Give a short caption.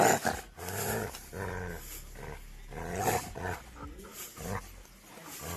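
Street dogs wrestling in a rough play-fight, growling in irregular bursts.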